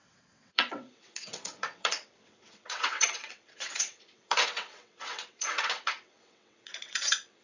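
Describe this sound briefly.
Glasses, bowls and plastic lids clinking and knocking against each other and the wire rack as they are taken out of a dishwasher's upper rack, in an irregular run of sharp clatters.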